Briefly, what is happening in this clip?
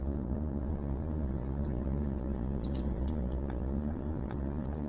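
Steady road and engine noise inside a moving car's cabin.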